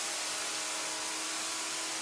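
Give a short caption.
Turbocharged Banks diesel dragster engine running on an engine dyno, loud and steady.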